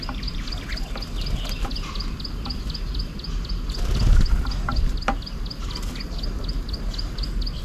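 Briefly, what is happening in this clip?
Outdoor ambience at a bird table: small birds chirping now and then over a steady, fast, high-pitched ticking trill.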